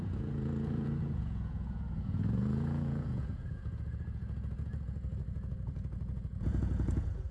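Can-Am ATV (quad) engine running as it rides up and pulls to a stop: the revs rise and fall, settle to a steady idle, then blip up once loudly before the engine stops.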